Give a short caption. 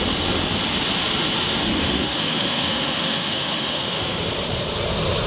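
Handmade stainless-steel turbojet engine running on a test stand.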